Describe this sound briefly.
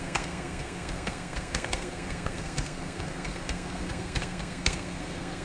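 Computer keyboard being typed on: irregular, quick key clicks as a short message is typed out.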